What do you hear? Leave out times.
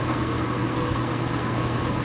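Steady low hum with an even hiss, unchanging throughout: background room noise with no distinct event.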